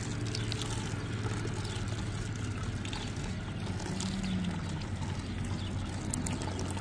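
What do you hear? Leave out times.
Water poured in a steady stream from a kettle into a large aluminium pot of red broth, splashing into the liquid.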